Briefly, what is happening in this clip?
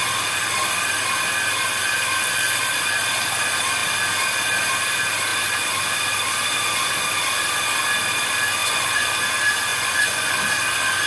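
Bench brake lathe resurfacing a brake rotor: a steady, high-pitched metallic ringing from the cutting bit on the spinning rotor, over the hum of the lathe's motor.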